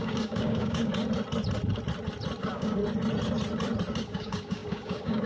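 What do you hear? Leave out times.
Small stationary engine powering a tubewell drilling rig, running steadily with a fast, even pulsing beat.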